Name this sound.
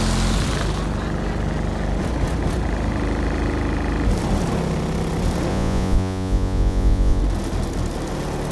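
subwoofer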